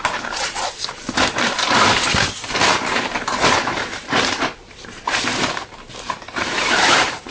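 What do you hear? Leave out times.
Zippers on a PK-34V insulated food delivery backpack being pulled in quick strokes, mixed with fabric rustling as the bag is handled.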